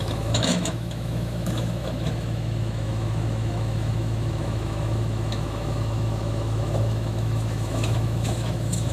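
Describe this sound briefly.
Diesel engine of a JCB 3DX backhoe loader running steadily under load as it digs and dumps soil, with a few sharp knocks as the bucket works and soil drops into the tractor trolley.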